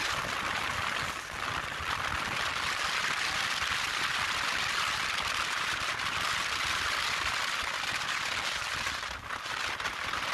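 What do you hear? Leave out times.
Steady rushing wind noise on the microphone of a motorcycle riding at about 80–90 km/h, with road and engine rumble underneath.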